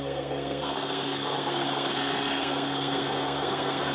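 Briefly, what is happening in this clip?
A table saw rips through a rough-sawn wooden slab.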